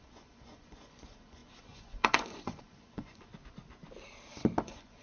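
Pencil on paper: faint scratchy drawing strokes, with sharp taps about two seconds in and again near the end, and a brief rub on the paper just before the last taps.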